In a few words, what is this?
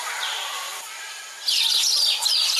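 birds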